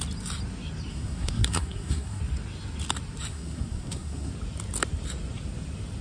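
Scattered light clicks and taps, about eight or ten spread unevenly, over a low steady rumble.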